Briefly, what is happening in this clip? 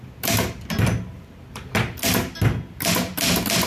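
Litton Royal 203 manual portable typewriter being typed on at a steady pace: fast runs of key and typebar strikes, broken by two short pauses.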